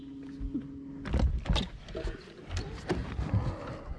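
Electric trolling motor humming steadily for about the first second, then stopping, followed by several sharp knocks and thumps against the boat's hull and deck.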